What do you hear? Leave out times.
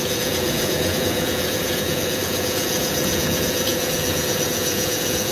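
Radio-controlled scale Liebherr L574 wheel loader with a sweeper-brush attachment running steadily: a constant mechanical whirr with a steady whine over a hiss, as the brush works sand and grit across a concrete floor.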